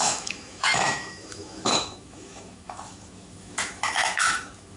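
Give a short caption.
About ten light, sharp clicks and knocks of small hard objects, irregularly spaced.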